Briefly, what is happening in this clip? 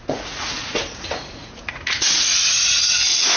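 A long, loud, steady hiss of compressed air blown into an open desktop computer case.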